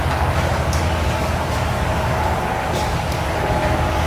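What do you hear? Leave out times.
A car rolling slowly forward at low speed: a steady low hum with a faint higher whine.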